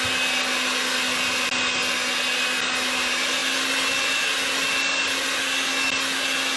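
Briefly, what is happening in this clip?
Electric hand mixer running steadily, its beaters whipping heavy cream and melted chocolate in a glass bowl.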